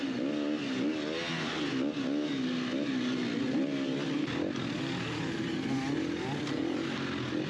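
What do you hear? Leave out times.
Enduro dirt bike engine running and revving, its pitch rising and falling again and again with the throttle.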